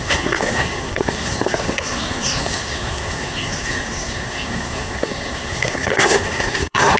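A bee buzzing faintly at the wildflowers, with a few short sharp clicks.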